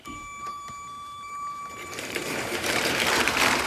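LEGO Power Functions motorized train setting off: a steady high electric whine for about two seconds as power is applied, then a growing rattling hum of the motor and plastic wheels running along the LEGO track as the train picks up speed.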